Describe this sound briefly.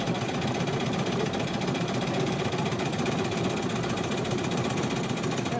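Several hand-built scale model tractor engines running on compressed air together, a rapid, steady mechanical clatter of the little engines' strokes.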